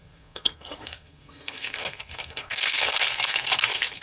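Foil Yu-Gi-Oh! booster pack wrapper crinkling as it is torn open by hand, starting faintly about two seconds in and growing louder, after a few light taps.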